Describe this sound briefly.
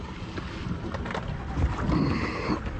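Wind rumbling on the microphone aboard a small boat.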